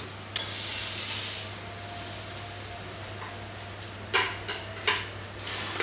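Egg omelette sizzling on a hot flat iron tawa, with a metal spatula scraping and striking the griddle several times in the second half, over a steady low hum.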